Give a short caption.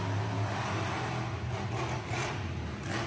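Monster truck engine running loud and steady, with a deep low rumble.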